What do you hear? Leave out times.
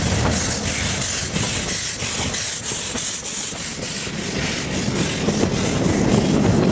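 Narrow-gauge Franco-Belge 0-4-0 tank steam locomotive of 1945 approaching and passing close by, getting louder.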